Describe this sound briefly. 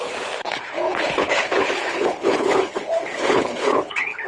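People's voices talking.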